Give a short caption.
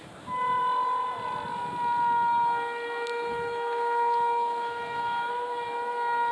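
WAP-7 electric locomotive's horn sounding as the train approaches.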